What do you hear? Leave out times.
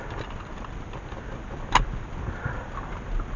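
Scattered clicks, knocks and rustles of handling inside a small aircraft's cabin, over a steady low rumble; the engine is not running.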